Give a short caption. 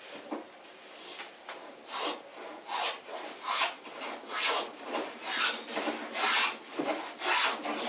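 Record 050 combination plane with a beading cutter cutting a bead in pine.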